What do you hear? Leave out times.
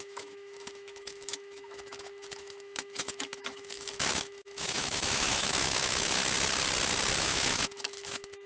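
Hand-sanding of a wooden model-aircraft tail piece.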